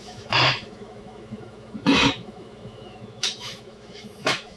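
Sharp wooden clacks and knocks as a small wooden model film projector is handled, the loudest about half a second in and another about two seconds in, then two lighter ones, over a faint steady hum.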